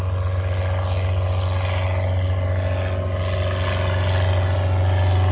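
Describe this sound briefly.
Light propeller plane flying past overhead.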